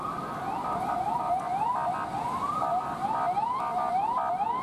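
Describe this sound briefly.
Russian police car sirens sounding over city traffic. First comes a fast yelp.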